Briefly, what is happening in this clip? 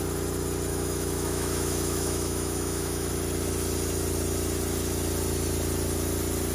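Portable bandsaw sawmill's engine running steadily while the band blade cuts along a wooden timber.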